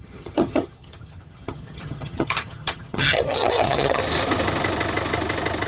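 A catamaran's port inboard engine. A few separate clicks and knocks, then it starts about three seconds in and runs steadily, for a 30-second test run.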